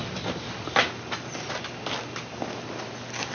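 Soft, irregular footsteps on a floor, with a faint steady low hum beneath.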